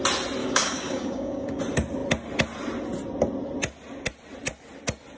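Home-cast metal hammer striking a nail into a wooden pallet plank: a steady run of sharp blows, about two to three a second.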